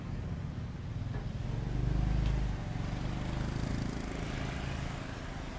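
Small motorcycle engine idling with a steady low rumble, growing louder for a moment about two seconds in, over street traffic.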